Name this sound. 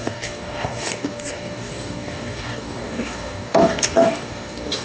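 rooster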